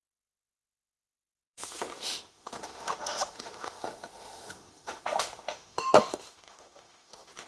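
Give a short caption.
A hammer driving a small nail into the wooden post of a sand sieve frame to hold the cord in place.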